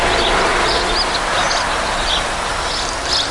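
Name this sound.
maintenance train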